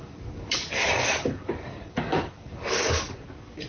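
Ramen noodles being slurped in about three short noisy sucks, with a sharp click about two seconds in.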